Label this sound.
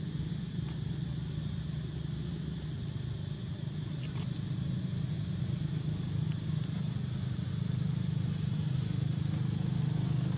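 motor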